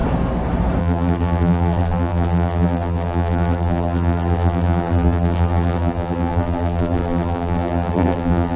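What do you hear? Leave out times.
Running sound of a JR West 221 series electric train at speed: a steady rumble of wheels on rail under a low hum from its drive, with a few clicks over rail joints.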